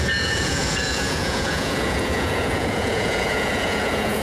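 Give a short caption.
Amtrak passenger train of stainless-steel Amfleet coaches passing close by at speed.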